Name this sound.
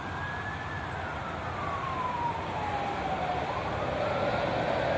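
police siren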